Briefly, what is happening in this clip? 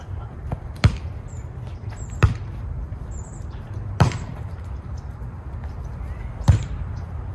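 A volleyball rally.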